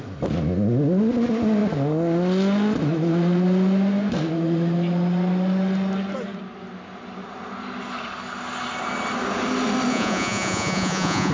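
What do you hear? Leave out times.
R5 rally cars, turbocharged four-cylinder, driving past one after another at speed. Each engine's revs climb and drop in steps through the gear changes, with a loud rush of tyre and engine noise as each car goes by close.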